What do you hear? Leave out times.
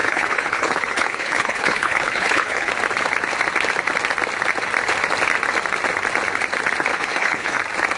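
An audience applauding, a dense and steady clapping.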